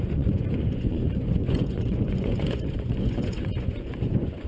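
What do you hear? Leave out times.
Mountain bike riding down a dirt forest trail.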